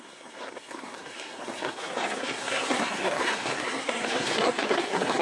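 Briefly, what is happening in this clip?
Helicopter flying low overhead, its rotor and engine noise growing steadily louder as it comes closer.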